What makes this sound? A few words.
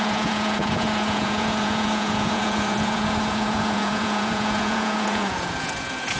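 motor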